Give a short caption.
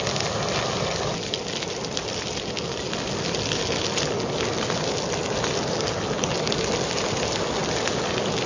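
Beef short ribs searing under a handheld butane blowtorch in a steel frying pan: a steady noise of torch flame and sizzling fat, with scattered crackles.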